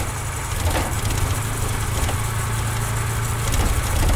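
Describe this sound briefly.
Honda Super Cub C125's small single-cylinder four-stroke engine and exhaust running as the bike is ridden along a road, picked up by a recorder mounted on the motorcycle, with a deep low rumble and occasional short knocks.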